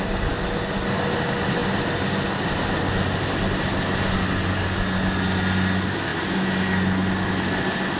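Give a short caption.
Kubota DC-70 rice combine harvester running steadily under load as it cuts and threshes rice.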